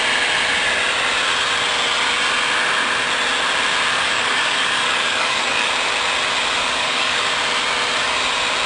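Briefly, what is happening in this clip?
Steady drone of a single-engine light aircraft's engine and propeller with rushing airflow, heard inside the cockpit in cruise flight. The noise stays even throughout, with a faint steady hum underneath.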